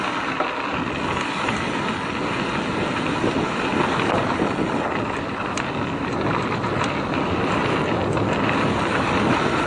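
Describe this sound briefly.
Mountain bike rolling down a gravel flow trail, heard from a handlebar-mounted camera.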